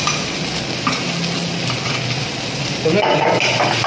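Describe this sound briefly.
Chopped onion, chilli and spice masala sizzling in hot oil in a kadhai.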